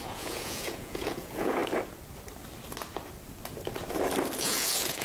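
Crinkling and rustling of plastic wrap and cardboard packaging as boxed board-game components are handled, with a few light clicks and knocks. The longest, loudest rustle comes about four seconds in.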